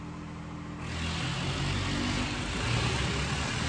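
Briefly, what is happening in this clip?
Swaraj 855 three-cylinder diesel tractors in a tug-of-war.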